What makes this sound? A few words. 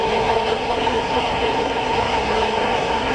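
heater fan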